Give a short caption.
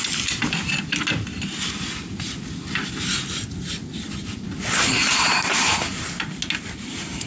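Scattered light metal clicks, knocks and scrapes as the tractor's three-point lift arm is worked back onto its cross bar.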